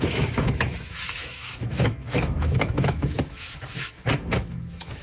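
Irregular clicks, knocks and scraping as the metal lever-lock ring clamp on a plastic 50-gallon drum lid is worked loose.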